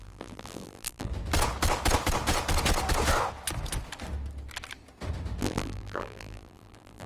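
Pistol gunfire, a string of sharp shots that thickens into a dense flurry about one and a half to three and a half seconds in, then thins out, over a deep low rumble.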